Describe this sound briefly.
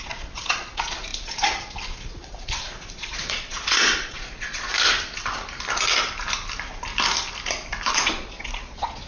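Doberman eating a bone-heavy raw meal, with irregular crunching and chewing.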